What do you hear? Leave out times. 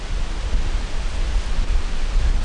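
Wind buffeting the microphone: a loud, steady low rumble that rises and falls.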